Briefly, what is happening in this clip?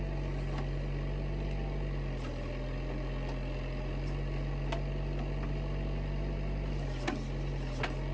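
A Bobcat digger's diesel engine runs steadily while the backhoe bucket digs out a tree stump. The engine note dips and recovers several times as the hydraulics take load, and there are a few sharp knocks from the bucket.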